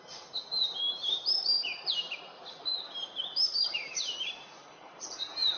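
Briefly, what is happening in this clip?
Oriental magpie-robin (kacer) singing: a continuous run of varied, clear whistled phrases, with short rapid trills mixed in now and then.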